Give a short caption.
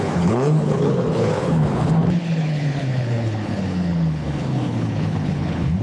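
Performance car engines revving and accelerating away one after another, the pitch climbing and dropping through gear changes.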